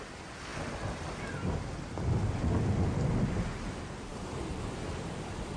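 Rushing water noise with a deep rumble that swells about two seconds in and eases after four.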